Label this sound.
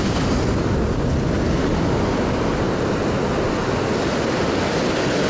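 surf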